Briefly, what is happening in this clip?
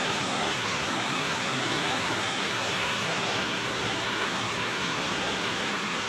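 Waterfall and the rocky rapids below it, running steadily with fast, heavy water, swollen by the rainy season.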